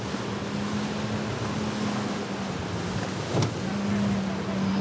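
Outboard motorboat engine running steadily over rushing water and wind noise, with one brief sharp knock about three and a half seconds in.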